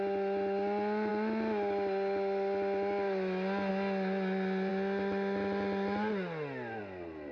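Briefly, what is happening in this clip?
Stihl two-stroke chainsaw running at full throttle, cutting through a fallen log.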